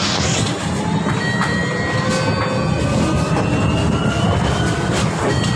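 Volvo BZL battery-electric bus's drive motor whining, several tones slowly rising in pitch as the bus picks up speed, over a steady road rumble. Short knocks and rattles come and go, the loudest about two thirds of the way in. Heard from inside the passenger cabin.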